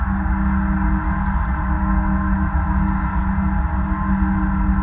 mobile tower at the road. contact microphones on the tower's support wires